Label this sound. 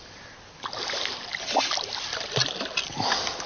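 fish splashing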